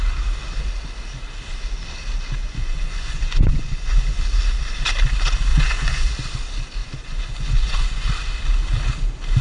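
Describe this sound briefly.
Wind rumbling on the microphone of a camera carried by a skier on the way down.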